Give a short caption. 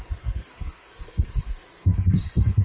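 Keyboard typing: irregular clusters of short, dull key thuds.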